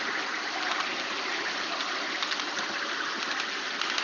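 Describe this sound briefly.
5-inch gauge model of a Class 52 'Western' diesel locomotive running along the track, heard from on board: a steady rushing run noise with occasional sharp clicks.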